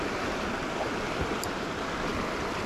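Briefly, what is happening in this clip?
Steady rush of flowing river water with wind on the microphone, broken by a few light clicks.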